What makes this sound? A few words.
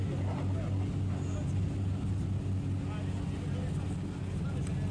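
race car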